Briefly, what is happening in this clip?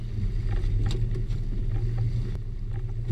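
Boat engine running steadily with a low hum. Occasional knocks and splashes over it as a large bluefin tuna thrashes at the side of the boat.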